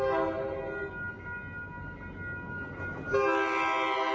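MBTA commuter rail train sounding its horn as it approaches a level crossing, the standard warning to road traffic. One blast near the start, then a second, louder blast about three seconds in, with a low rumble between.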